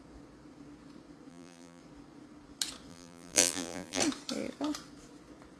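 A metal spoon scraping and clinking against a ceramic bowl in a short run of strokes about three and a half seconds in, scooping grated carrot into a plastic measuring cup. Before that there is only a faint steady hum.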